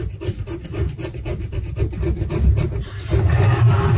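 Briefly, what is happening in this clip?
Tools scraping and rubbing against a smartphone, many small scratchy strokes during a screen replacement.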